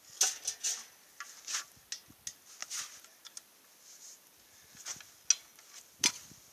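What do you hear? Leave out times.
Irregular clicks, knocks and light rattles of hands working on a hot saw's engine and frame, with the engine not running.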